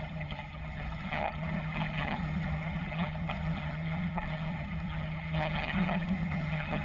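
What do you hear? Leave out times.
Water rushing and splashing against the hulls of a catamaran sailing fast through choppy waves, with wind buffeting the microphone and a steady low hum underneath.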